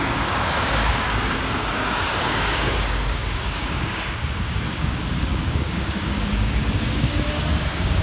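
Street traffic noise on a wet road: a Cobra low-floor tram rolls past among cars, with a steady hiss of tyres on the wet surface and a low wind rumble on the microphone. Near the end a faint whine rises slowly, as a tram's traction motor would when pulling away.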